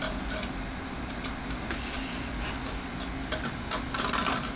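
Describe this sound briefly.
A cat eating from a bowl.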